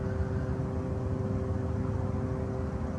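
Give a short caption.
Steady low engine drone with two steady humming tones over it.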